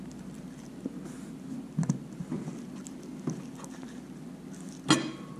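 A metal fork picking through roasted fish on a china plate: light scrapes and taps, then a sharp clink of the fork against the plate about five seconds in that rings briefly.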